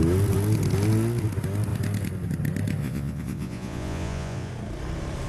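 Snowmobile engine revving up, rising in pitch as the sled pulls away, then dropping back with a fast ticking clatter.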